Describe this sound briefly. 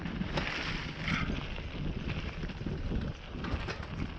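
Wind buffeting the microphone of a mountain bike rider moving along a dirt trail, over a steady rumble of tyres on gravelly dirt with frequent small clicks and knocks from the bike.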